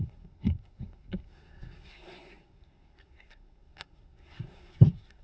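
Scattered handling knocks and small clicks as hands work on the engine hose with tools and parts: about five soft knocks in the first two seconds, then a louder knock about five seconds in.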